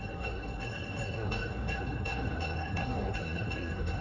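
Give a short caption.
Diesel-electric locomotive rumbling as it rolls slowly up to the crossing. Over it a level-crossing warning sounds steadily throughout.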